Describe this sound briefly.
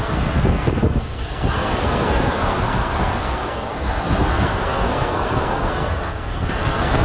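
Small waves washing and breaking on a sandy beach, with wind buffeting the microphone as a steady rumble, and scattered voices of beachgoers.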